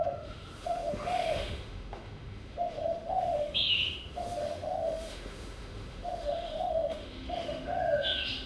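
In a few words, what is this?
dove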